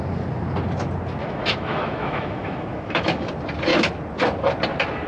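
Heavy steel tie-down chain clanking in a string of sharp metal clinks, mostly from about two and a half to four and a half seconds in, as it is pulled out of a truck's chain box and hoisted up over a shoulder. A steady low engine hum runs underneath.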